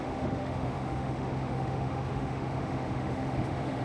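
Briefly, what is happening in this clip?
Steady mechanical drone of a running motor or engine, holding one pitch with a low hum.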